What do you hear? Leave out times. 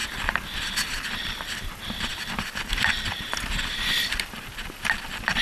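Mountain bike ridden over a rough dirt trail: tyres rolling on dirt, with the bike clicking and rattling sharply over bumps.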